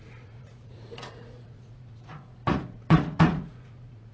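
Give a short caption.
Hands rubbing and scraping over an aluminum pot and a sheet-metal tray in short strokes.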